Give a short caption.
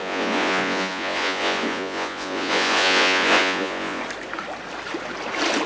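Bow wave of the sail training ship STS Malcolm Miller under sail in light wind, heard from the lee quarter.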